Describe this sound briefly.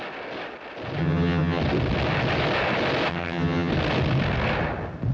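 Battle sound of continuous artillery explosions with gunfire, a dense din with a deep rumble.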